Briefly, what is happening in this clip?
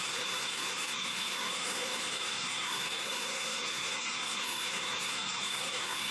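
Upright vacuum cleaner running steadily, its hose tool drawing air over a quilted comforter: a constant rush of air with a steady motor whine on top.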